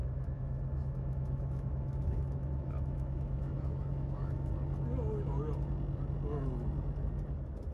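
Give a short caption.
Bus engine and drivetrain under way, heard from inside the passenger cabin.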